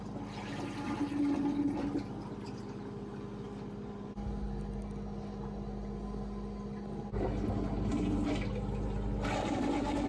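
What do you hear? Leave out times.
Toilet flushing, its water rushing and swirling down the bowl in several surges over a steady low hum. The test flushes show the bowl draining freely now that the blockage is cleared.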